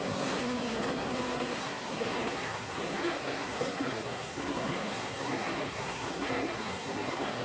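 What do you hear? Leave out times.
EF64 electric locomotive hauling a long freight train of container wagons past at close range.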